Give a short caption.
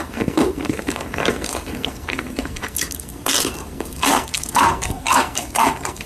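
Close-miked biting and chewing of Pizza Maru's Maru Five pizza.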